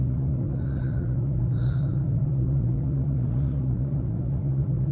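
A steady low machine hum, even in level throughout, with two faint brief higher blips about one and two seconds in.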